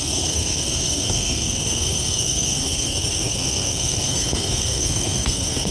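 A steady chorus of forest insects, several high-pitched drones held at once without a break. A few short clicks come in the last two seconds.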